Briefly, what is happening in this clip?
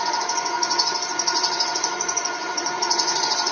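Vertical milling machine cutting a slot in a steel part with an end mill: a steady spindle whine with a high, rapid chatter from the cutter that swells and fades, the "bit of vibration noise" of the cut.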